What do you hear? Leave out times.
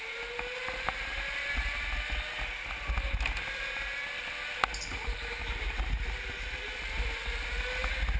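Onboard sound of a go-kart racing on an indoor track.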